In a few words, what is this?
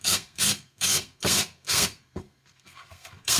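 cordless drill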